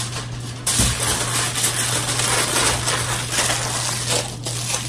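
Aluminium foil sheet pulled from its box and crinkled by hand as it is wrapped around a sweet potato. It is an uneven crackling rustle that gets louder about half a second in.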